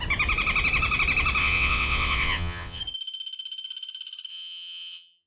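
Flameback woodpeckers giving rapid rattling calls, the fight-and-scream calls of a lure recording. A harsh, fast rattle of about ten notes a second over some background noise gives way about two and a half seconds in to a higher, cleaner trill that cuts off suddenly near the end.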